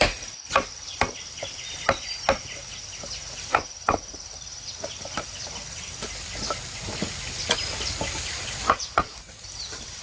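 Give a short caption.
Sharp chopping strikes, about twenty, spaced irregularly and sometimes in quick pairs, with a few faint animal calls in the background.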